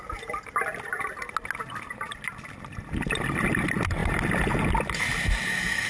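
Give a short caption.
Scuba diver breathing through a regulator underwater.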